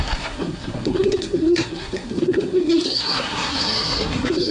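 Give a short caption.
Racing pigeons cooing.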